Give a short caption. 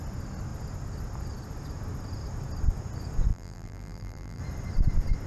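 Steady high insect chorus of summer-evening trilling, running through the whole stretch.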